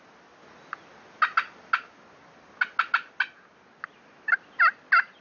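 Wild turkey calling: a few short, sharp notes in small groups, then from about halfway a steady run of yelps, about three a second, growing louder.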